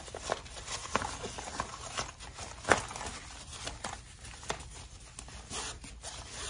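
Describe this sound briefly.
Fabric rustling as hands fold and open a bag's fabric pocket panel.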